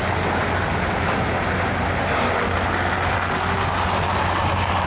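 Ford Bronco SUV rolling off the bottom of a steel ramp and pulling away at low speed, its engine running over a steady low hum, briefly louder about halfway through.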